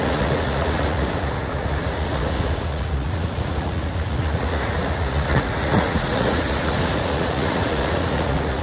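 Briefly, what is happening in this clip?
Steady rushing wash of a moving boat's bow wave along the hull, with wind buffeting the microphone.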